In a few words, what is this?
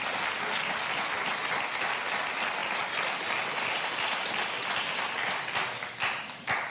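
audience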